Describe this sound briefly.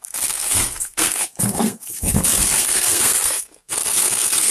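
Cardboard box and plastic packaging rustling and crinkling in irregular bursts with brief pauses, as a plastic-wrapped horse rug is pulled out of the box and handled.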